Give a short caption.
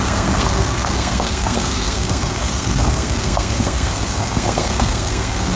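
Water boiling hard in a large stainless steel stockpot with chicken pieces in it, a steady bubbling.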